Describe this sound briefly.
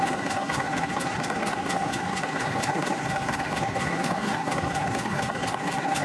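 Fowler steam ploughing engine running under load, its flywheel turning and winding drum hauling in the plough cable: a loud, continuous mechanical clatter with a rapid even beat and a steady whine.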